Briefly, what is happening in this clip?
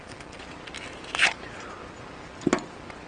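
Plastic parts of a card terminal's card-slot assembly being pried and pulled apart by hand: a few scattered small clicks and light scrapes.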